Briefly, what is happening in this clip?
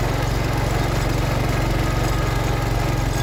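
1971 John Deere 140 H3 garden tractor's single-cylinder Kohler engine running steadily under load, pulling a Brinly sleeve-hitch moldboard plow through sod.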